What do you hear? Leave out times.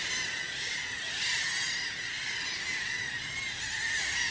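A large seabird colony calling: a dense, unbroken din of many overlapping cries at a steady level.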